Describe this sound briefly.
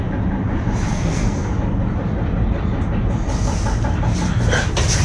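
Steady low rumble with a faint hiss inside a moving cable-car gondola as it travels along the cable.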